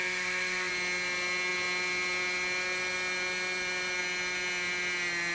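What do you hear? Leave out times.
OS 46 LA two-stroke glow engine running at full throttle on a test stand, swinging an 11x6 propeller at about 10,900 rpm: a steady high-pitched buzz.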